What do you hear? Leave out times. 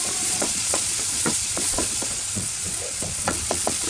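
Chopped onion, carrot and capsicum sizzling in oil in a non-stick pan, a steady hiss, while a spatula stirs them with many short, irregular scrapes and taps against the pan.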